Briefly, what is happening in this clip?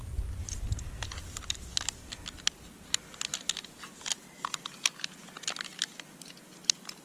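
Scattered small clicks, taps and rustles of climbing hardware and rope handled with gloved hands: metal connectors and a rope device clinking, rope sliding.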